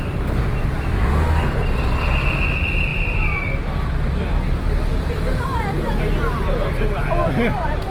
內湖區港富里, Taipei City - Traditional Festivals
Traditional Festivals, Distance came the sound of fireworks, Traffic Sound
Please turn up the volume a little. Binaural recordings, Sony PCM D100+ Soundman OKM II
Taipei City, Taiwan, 12 April 2014, 21:21